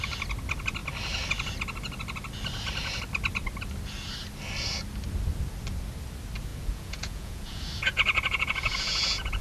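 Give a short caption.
Barn owls chittering in the nest box during a feeding: bouts of fast, pulsed calls with short gaps between them, broken by short hissy bursts, over a low rumble.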